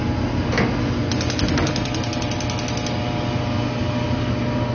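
Gas hob's spark igniter clicking rapidly, about ten clicks a second for some two seconds, as the burner knob is turned to light the flame under the pan. A single knock comes just before it, and a steady low hum runs underneath.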